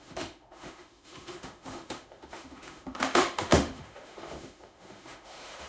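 Scissors snipping and scraping along the packing tape of a cardboard box. About three to three and a half seconds in, the cardboard flaps are pulled open with a loud scrape.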